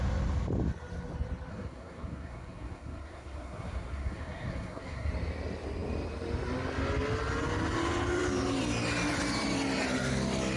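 Motorcycles lapping a race circuit: engines heard at a distance, then one motorcycle's engine grows steadily louder from about six and a half seconds in as it approaches and passes close by.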